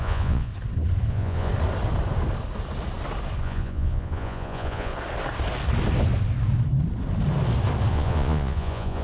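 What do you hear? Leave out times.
Wind rushing over an action camera's microphone while skiing downhill.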